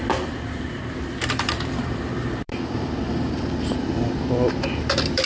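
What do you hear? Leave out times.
A steady low hum under scattered hand-tool handling sounds.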